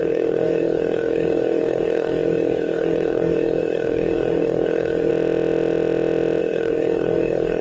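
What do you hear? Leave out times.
Loud, steady electrical hum, a buzzing drone that holds one unchanging pitch with no breaks. It fills the gap where the speech cuts off and the picture freezes, which points to a recording or playback glitch.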